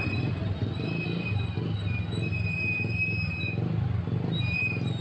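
A vehicle engine runs close by as a steady low rumble, with repeated thin, high-pitched squeals over it.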